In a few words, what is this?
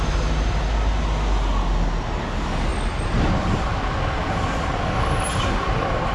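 car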